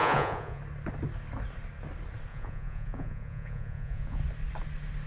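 A brief loud whoosh right at the start, falling in pitch, then scattered footstep knocks on wooden dock boards over a low steady hum.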